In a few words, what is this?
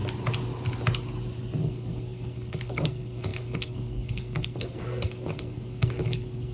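keyboard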